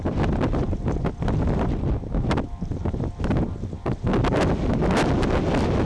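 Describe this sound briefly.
Wind buffeting the camera microphone: a loud, gusty low rumble with uneven surges and brief dips.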